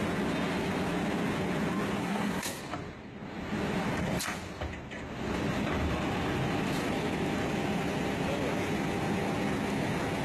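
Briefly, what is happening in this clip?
Small spiral paper tube making machine running with a steady mechanical hum.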